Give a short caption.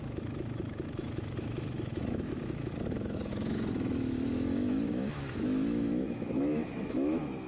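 KTM dirt bike engine running under load, its pitch rising and falling over and over with the throttle as the bike climbs a rocky trail.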